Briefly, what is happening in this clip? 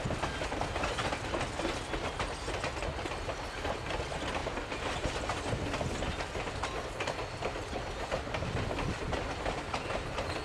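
Passenger train cars rolling past at speed, wheels clattering over the rail joints.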